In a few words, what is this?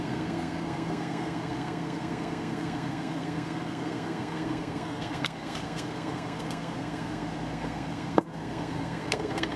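bread cutting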